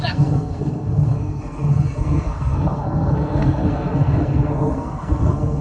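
A moving car's engine and road noise heard from inside the cabin: a steady low rumble.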